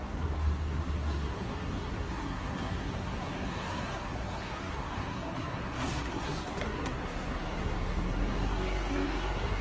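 Busy road traffic and city buses running at a bus stop: a steady roar of engines and tyres with a low rumble. Near the end a rising whine comes in as a bus moves off close by.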